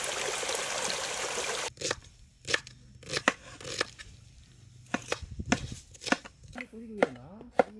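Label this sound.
knocking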